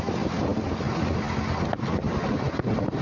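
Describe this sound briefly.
A vehicle driving along a road: steady engine hum and road noise, with wind buffeting the microphone and a few louder swells.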